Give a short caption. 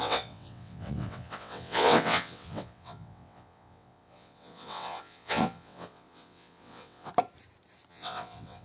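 Metal frames of old washing-machine wringers being handled and shifted about: irregular knocks, clinks and clatter.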